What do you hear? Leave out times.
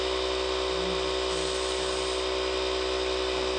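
An air compressor motor starts and runs with a steady hum while compressed air hisses from an air gun into a fishing buoy.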